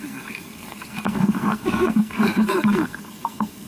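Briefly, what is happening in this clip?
Sea water sloshing and gurgling against a camera held at the surface.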